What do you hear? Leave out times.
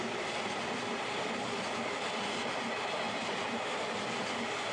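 A freight train hauled by an EH200 electric locomotive approaches, growing louder.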